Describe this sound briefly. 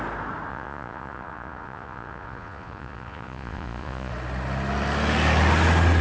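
Road traffic: a car passes close by.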